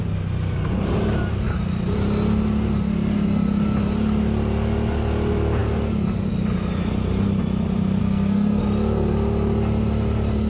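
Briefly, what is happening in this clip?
Side-by-side UTV engine running steadily as the vehicle drives along a dirt forest trail, its note dropping and picking up again several times as the throttle eases and opens.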